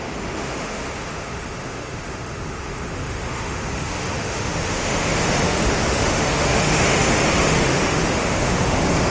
Soundscapes > Nature
250730 055349 PH Ocean waves at White Beach
Ocean waves at White Beach, Puerto Galera (binaural, please use headset for 3D effects). I made this recording in the morning, from the terrace of an hotel located at White Beach, a beautiful sand beach in the surroundings of Puerto Galera (Oriental Mindoro, Philippines). Recorded in July 2025 with a Zoom H5studio and Ohrwurm 3D binaural microphones. Fade in/out and high pass filter at 60Hz -6dB/oct applied in Audacity. (If you want to use this sound as a mono audio file, you may have to delete one channel to avoid phase issues).
splashing, surfing, splash, binaural, field-recording, morning, ambience, Pacific, Philippines, atmosphere, ocean, Puerto-Galera, sand, soundscape, beach, white-noise, surf, sea-waves, waves, sea, shore, relaxing, wave, coast, nature